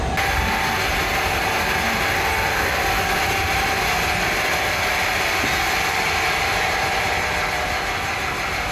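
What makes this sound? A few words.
wood saw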